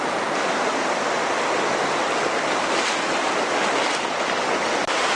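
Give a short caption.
Floodwater rushing: a loud, steady roar of water that holds throughout.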